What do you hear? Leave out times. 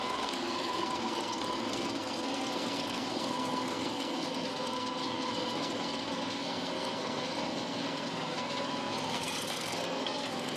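Horizontal ring die feed pellet mill running steadily while producing pellets: a constant mechanical hum with a whine of several steady tones.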